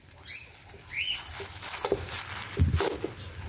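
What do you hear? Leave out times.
Metal spatula scraping and clanking against a steel wok in irregular strokes as cabbage and bean sprouts are tossed and stir-fried.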